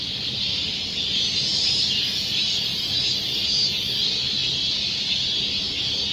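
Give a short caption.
Robust cicada (minmin-zemi, Hyalessa maculaticollis) singing.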